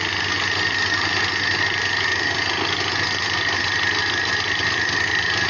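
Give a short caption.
Borewell drilling rig running steadily: a constant engine drone under an even, high hiss.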